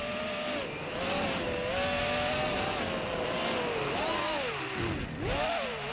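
FPV racing quadcopter's brushless motors and propellers whining, heard through its onboard camera. The pitch holds fairly steady for a few seconds, then drops sharply and climbs back twice near the end as the throttle is chopped and reapplied.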